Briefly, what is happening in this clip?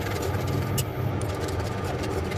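Wooden spatula scraping and stirring dry semolina in a frying pan.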